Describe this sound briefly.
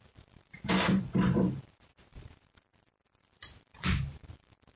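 Plastic K'nex rods and connectors being snapped together by hand.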